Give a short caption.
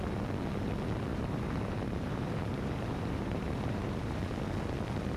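3DR Solo quadcopter's electric motors and propellers running steadily and loudly, heard close up from the camera mounted on the drone, with a low steady hum under the whir.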